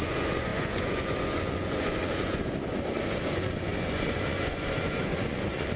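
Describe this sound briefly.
Go-kart engine running at racing speed, heard from the driver's seat, its pitch rising and falling as the kart goes around the track.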